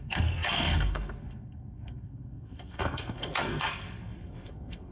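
Milwaukee Fuel brushless cordless impact wrench running briefly, for under a second, backing out a bolt on a rear differential cover. About two seconds later come a few sharp clicks.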